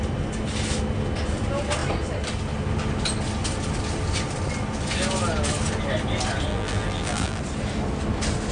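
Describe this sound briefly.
Steady low hum of an Airbus A330-300 cabin, with scattered light clicks and knocks and faint voices in the background.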